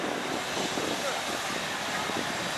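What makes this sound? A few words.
steam whistle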